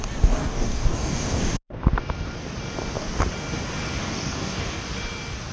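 Ocean surf washing onto a sandy beach, with wind buffeting the microphone. The sound drops out briefly about one and a half seconds in.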